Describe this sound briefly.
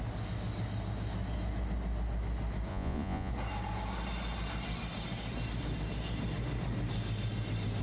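Class 60 diesel locomotive hauling a freight train past at speed.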